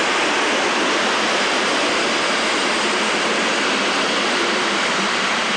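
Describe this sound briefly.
A locomotive-hauled passenger train passing through a station: a steady rushing and rumbling of wheels on rails.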